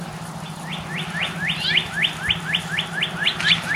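A songbird singing a run of quick, repeated whistled notes, about four a second, over a faint steady low hum.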